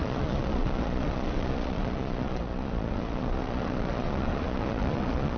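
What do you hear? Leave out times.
Ocean surf breaking and washing in a steady rush, with wind buffeting the microphone in a few brief low thumps.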